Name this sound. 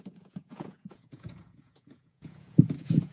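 floor knocks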